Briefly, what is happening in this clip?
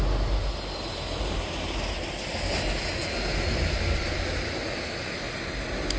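A long Union Pacific passenger train rolling past.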